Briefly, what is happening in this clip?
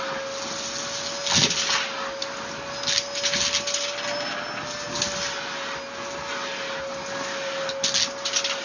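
Stick vacuum cleaner running with a steady motor whine while sucking debris off a shag rug, with frequent bursts of crackling and rattling as bits of the mess are pulled up into it.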